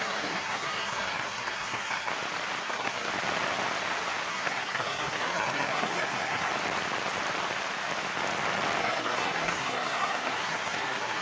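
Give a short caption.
Heavy rain falling steadily, an even hiss of drops with no break.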